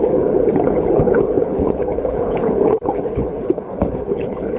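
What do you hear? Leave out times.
Underwater water noise: a steady muffled rushing and gurgling.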